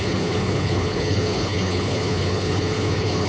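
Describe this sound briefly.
Airbus A340-642 airliner running on the ramp during pushback: a steady jet whine with one constant tone over a low rumble.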